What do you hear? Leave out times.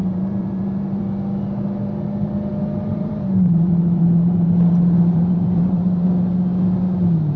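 2020 Dodge Charger SRT Hellcat Widebody's supercharged 6.2-litre HEMI V8 driving, running at steady revs with sudden jumps in pitch and loudness.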